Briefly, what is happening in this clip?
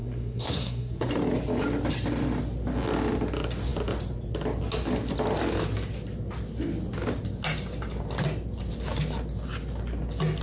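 Handling noises: scattered clicks and taps of small objects and a phone on a wooden desk, over a steady low hum.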